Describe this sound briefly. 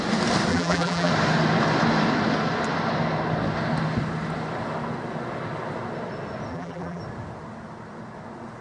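Eurostar Class 373 high-speed train passing at speed.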